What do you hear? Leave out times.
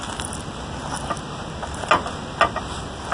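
Table knife spreading crunchy peanut butter on toast: scraping, with about a dozen short, sharp clicks at irregular intervals as the blade knocks against the toast and plate.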